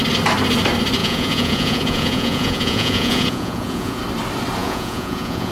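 Gas stove burner hissing steadily on high under a stainless steel pot, with two light clicks about half a second in. The hiss cuts off suddenly a little past halfway, leaving only a faint steady background.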